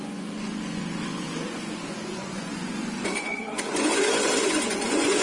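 Electric sewing machine stitching a folded edge of cotton fabric. It starts with a steady hum, breaks off briefly, then runs louder from about three and a half seconds in, its pitch rising and falling as the speed changes.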